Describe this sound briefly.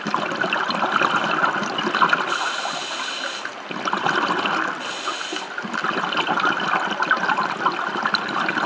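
Underwater sound of a scuba diver breathing through a regulator.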